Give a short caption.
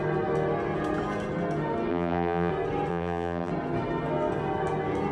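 A set of bells ringing continuously, many strokes following each other closely so that the tones overlap.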